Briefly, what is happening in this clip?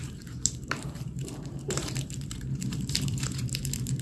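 Clear cellophane wrappers of small Alpenliebe candies crinkling and crackling in irregular little rustles as a handful of the wrapped sweets is shuffled in the hand, over a low steady hum.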